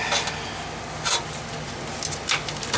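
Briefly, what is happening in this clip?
Metal clinks and knocks from hand work on a car's exhaust pipe joint while a new catalytic converter is fitted, over a low steady hum.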